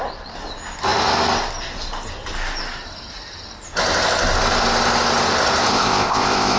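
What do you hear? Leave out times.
Airsoft guns firing in rapid full-auto bursts, a mechanical rattle.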